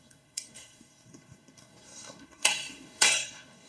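Metal spoon knocking against an enamel pot while salad is scooped: a light click under a second in, then two loud clinks about half a second apart near three seconds in, the second one ringing.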